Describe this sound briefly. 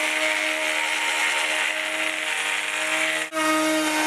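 A power tool cutting wood, its motor running at a steady pitch under load.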